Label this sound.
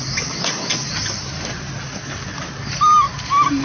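monkey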